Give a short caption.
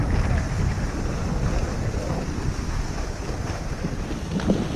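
Wind rushing over the microphone of a fast-moving action camera, mixed with the hiss of skis running over groomed snow.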